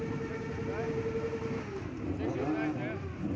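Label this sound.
motorcycle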